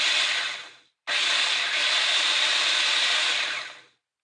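Food processor pulsed twice, its blade grinding game bird feed crumbles into smaller pieces. The first burst dies away about a second in; the second runs for about two and a half seconds, then stops.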